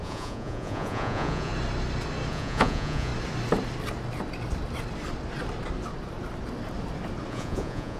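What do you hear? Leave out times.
A large kitchen knife cutting through a cooked pig's head on a metal tray.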